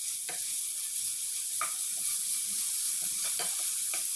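Crushed green chilli, ginger and garlic sizzling in hot ghee in a nonstick frying pan while a wooden spatula stirs them, with a few sharp taps of the spatula against the pan.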